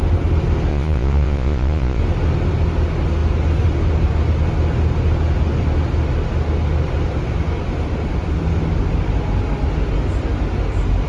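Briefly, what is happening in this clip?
Scania DC9 five-cylinder diesel of a Scania K320UB bus under way, heard from inside the cabin: a steady low engine and road rumble.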